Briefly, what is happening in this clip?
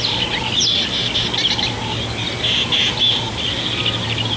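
Several wild birds chirping and calling in a busy chorus.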